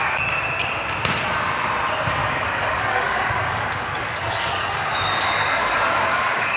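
Volleyball being struck or bounced several times on an indoor court, sharp knocks over a background of voices in a large gym.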